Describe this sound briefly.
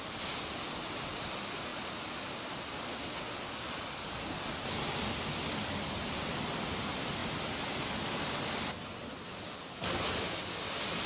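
Ocean surf breaking, a steady wash of noise with no distinct rhythm.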